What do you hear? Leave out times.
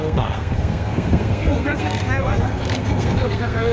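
Diesel shunting locomotive running steadily with a low, even engine hum as it hauls a train of passenger coaches out of the depot.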